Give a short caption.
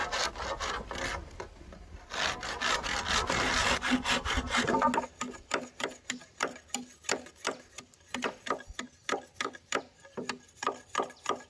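Hand saw cutting bamboo in quick, even strokes, with short breaks.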